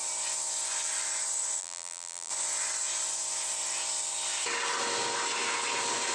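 Shop vacuum running steadily, sucking loosened dust and grit out of a crack in a concrete foundation wall. Its motor whine changes abruptly about four and a half seconds in.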